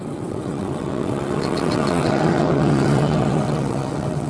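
A motor vehicle's engine passing by, growing louder to a peak and then fading away, with a short run of high chirps about one and a half seconds in.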